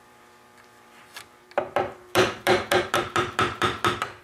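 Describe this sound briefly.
Wood chisel driven by quick, light hammer taps, chopping waste out of a mortise in a wooden chair rail.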